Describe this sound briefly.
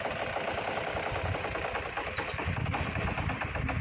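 Mooring ropes of a moored fishing boat creaking as they tighten against the post while the water moves the boat.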